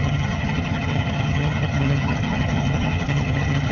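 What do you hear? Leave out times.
Twin carbureted Teague 800 V8 engines of a DCB F34 catamaran starting up.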